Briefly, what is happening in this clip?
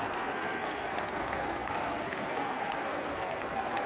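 Large football stadium crowd cheering and applauding a home goal: a dense, steady wall of noise with single shouts and handclaps standing out.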